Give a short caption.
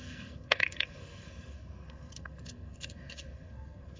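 Small metal tools clicking and scraping against a rusty steel revolver frame as parts are pried and unscrewed.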